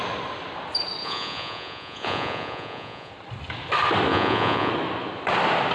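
Badminton rally: rackets hitting the shuttlecock with sharp smacks about every second and a half, each one echoing and fading in a large hall, the loudest about three and a half seconds in.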